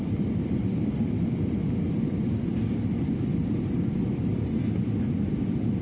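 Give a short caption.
Steady low rumble of jet engines and airflow heard inside the cabin of an Airbus A320-family airliner descending on approach to land.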